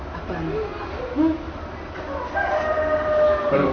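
A rooster crowing: one long, steady held call lasting a little over a second, starting about two and a half seconds in, with faint voices before it.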